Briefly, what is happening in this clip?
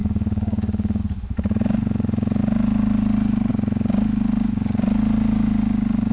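CFMOTO ATV's electric winch running with the engine going, pulling cable in several runs broken by brief stops.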